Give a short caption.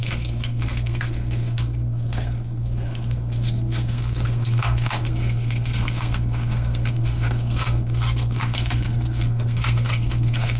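Wrapper of a 1991 Pacific Pro Football trading-card pack being peeled open and the cards handled.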